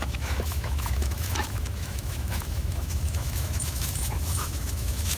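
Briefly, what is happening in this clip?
Dogs panting faintly, in short irregular breaths, over a low steady rumble.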